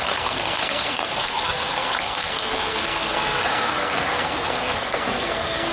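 Hot flat-top griddle hissing and crackling as water is squirted from a plastic bottle onto it around egg-topped cold-noodle sheets. The crackles are densest in the first couple of seconds, then settle into a steady sizzle.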